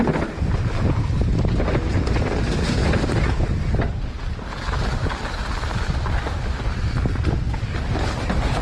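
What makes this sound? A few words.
microphone wind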